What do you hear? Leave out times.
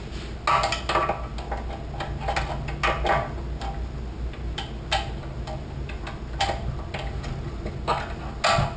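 Light irregular metal clicks, taps and scrapes of screwdrivers working inside the open crankcase of a 6.5 hp Honda-clone engine, prying out the washer behind the governor. A faint steady low hum sits underneath.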